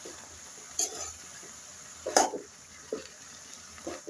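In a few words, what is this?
stirring wok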